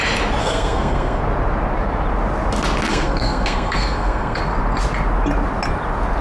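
Ceramic cups and saucers clinking: a couple of light clinks at the start, then a quick cluster of clinks and taps, some ringing briefly, from about two and a half to five seconds in, over a quiet room hiss.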